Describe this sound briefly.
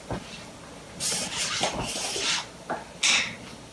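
Kitchen handling noises as containers are fetched and set out.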